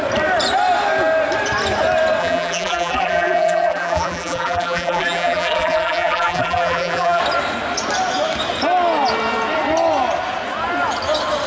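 Basketball game sound: the ball bouncing on the hardwood court while sneakers squeak in many short chirps, over the murmur of voices in the gym.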